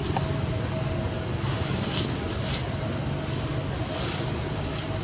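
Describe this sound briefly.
Steady, high-pitched drone of insects, a single unbroken tone, over a low steady rumble, with a few brief faint rustles.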